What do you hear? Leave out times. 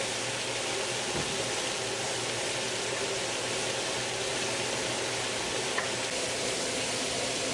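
Oil sizzling steadily in a skillet as seasoned fish fillets fry and julienned peppers, carrots and onions sauté and are stirred with a utensil.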